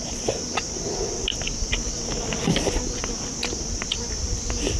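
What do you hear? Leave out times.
Steady high-pitched drone of an outdoor insect chorus.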